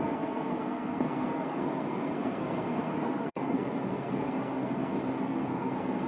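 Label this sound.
car interior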